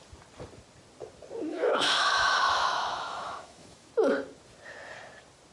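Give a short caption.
A person's breathy, wordless vocal sounds.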